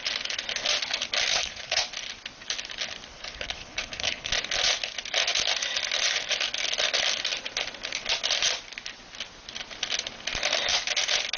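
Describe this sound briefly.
3x3 speed cube being turned rapidly by hand: the plastic layers click and clatter in quick runs, broken by brief pauses.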